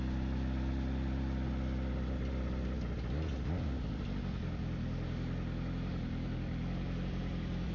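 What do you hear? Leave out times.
Kawasaki ZX-10R inline-four motorcycle engine running under way, heard from just behind the bike.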